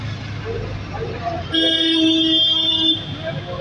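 A vehicle horn gives one steady blast about a second and a half long, starting a little before the middle, over background street noise.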